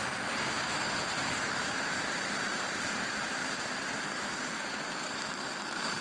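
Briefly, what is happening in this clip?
Water poured into a hot, freshly welded exhaust manifold hisses and boils off as steam against the metal.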